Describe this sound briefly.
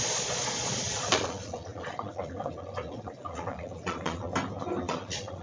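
Curry cooking in a kadai covered with a steel plate on a gas flame: steam hisses and sputters out from under the plate.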